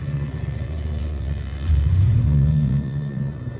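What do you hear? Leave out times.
Merkava main battle tank's diesel engine running loud and low.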